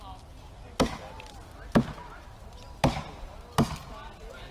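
Axes chopping into standing tree trunks: about five sharp strikes into the wood, roughly one a second, each cutting off quickly.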